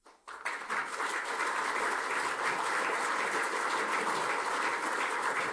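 Audience applauding. The clapping starts about half a second in, quickly swells to loud, steady applause and keeps going.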